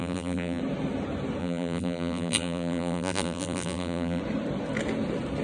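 A person chewing starch with the mouth closed: soft squishing with a few crisp clicks and crunches, the sharpest a little under halfway through.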